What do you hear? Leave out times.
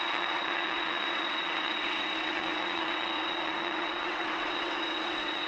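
Jet airliner engines running: a continuous rushing noise with a steady high whine and a lower steady hum.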